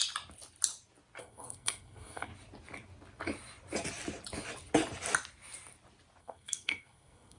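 A person chewing a mouthful of cheesesteak close to the microphone, with soft, irregular mouth smacks and clicks.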